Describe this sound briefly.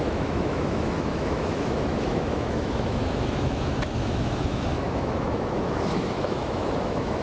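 Rough ocean surf breaking over coastal rocks: a loud, steady wash of churning waves.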